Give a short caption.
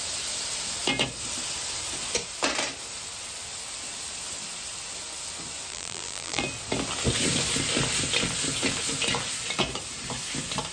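Steady sizzling in a hot wok as sauce goes in.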